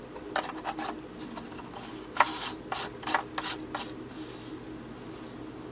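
Plastic cover with a stainless-steel mesh being twisted back onto a Xiaomi Mijia lint remover's head. The cover's rim rubs and clicks against the body in a series of short scrapes, loudest about two to four seconds in.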